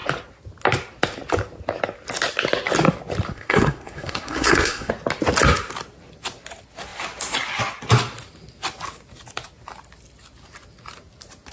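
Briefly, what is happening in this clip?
Slime and clay being squeezed, stretched and kneaded by hand, making irregular runs of small sticky clicks and crackles.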